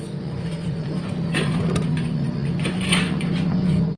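Light metallic clinks and rattles of parts being handled and fitted on a Honda Vario 110 scooter, over a steady low hum.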